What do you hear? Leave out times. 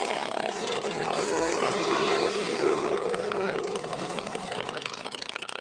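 Minibikes' small engines running as the group rides, the pitch rising and falling as the riders open and close the throttle.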